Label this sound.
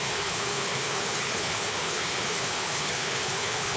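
fountain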